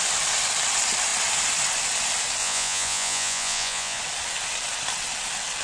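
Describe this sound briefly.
Small fish dropped into hot oil in a wide black pan.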